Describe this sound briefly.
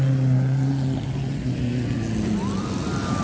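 Off-road jeep engines running as the jeeps drive through a shallow river, over a steady hiss of splashing water.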